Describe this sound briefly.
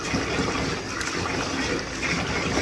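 Water running steadily from a bathtub faucet into the tub.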